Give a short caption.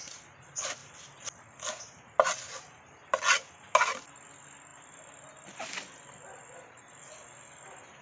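Knife chopping taro stalks and leaves on a bamboo cutting board.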